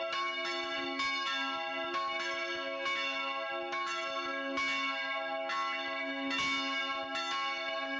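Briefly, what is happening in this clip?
Several swinging church bells ringing together in a full peal, heard close up inside the bell chamber: clapper strikes follow one another in a quick, uneven rhythm over the steady ringing tones of the bells.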